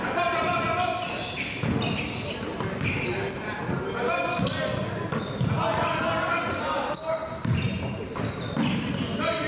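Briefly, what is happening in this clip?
Voices of spectators and players calling out in an echoing gym, with a basketball bouncing on the hardwood floor and sneakers moving on the court.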